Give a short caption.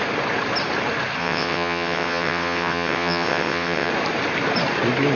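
Steady rushing noise like running water, with many short high chirps scattered through it.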